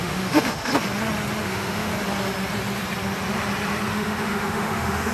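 A homemade quadcopter's motors and carbon-fibre propellers spinning up about half a second in, then running as a steady buzzing drone whose pitch creeps slightly upward.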